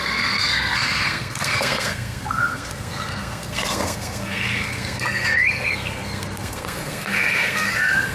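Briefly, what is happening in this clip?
Several birds chirping and calling in short rising and falling notes all through.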